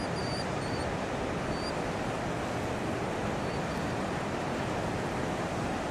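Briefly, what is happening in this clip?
Steady wash of sea water on a rocky shore, an even hiss without breaks.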